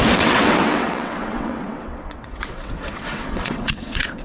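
A single gunshot, its echo rolling and dying away over about two seconds. A few light clicks follow, one sharp one near the end.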